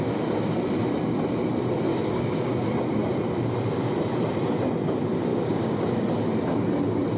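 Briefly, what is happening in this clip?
Freight train of bogie hopper wagons rolling past close by: a steady rumble with the clickety-clack of wheels over rail joints.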